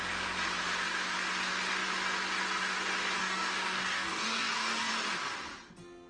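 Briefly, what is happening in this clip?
Countertop blender running full power, blending a thick apple, milk and flour batter.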